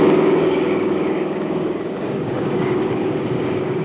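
Steady aircraft engine drone, a held hum with lower steady tones underneath, dipping slightly in level about two seconds in.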